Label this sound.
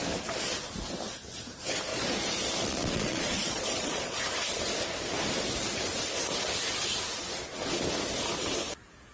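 rustling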